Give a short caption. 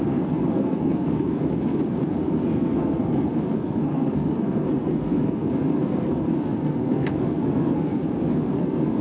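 Steady cabin noise of an Airbus A320-214 in flight, heard from a window seat beside the wing: the even drone of its CFM56 turbofan engines blended with the rush of air over the fuselage.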